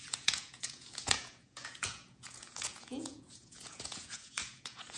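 A stack of round oracle cards shuffled and handled by hand: a run of irregular light clicks and taps as the card edges slide and knock together.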